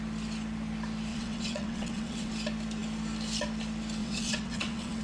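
Brownie batter being scraped out of a plastic mixing bowl into a glass baking dish, with about five light clicks and knocks of the utensil against the bowl and dish.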